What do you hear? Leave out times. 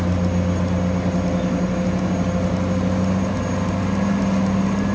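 Caterpillar D9T bulldozer's C18 diesel engine running with a steady deep drone, its pitch shifting slightly a few times.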